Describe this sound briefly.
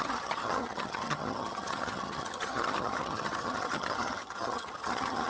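Electric dirt bike ridden over a rocky trail: a loud, continuous clatter of the bike's frame and parts rattling and its tyres crunching over stones and dry leaves, full of sharp knocks.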